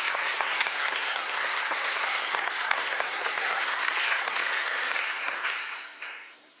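Audience applauding, the clapping tailing off about five and a half seconds in and stopping soon after.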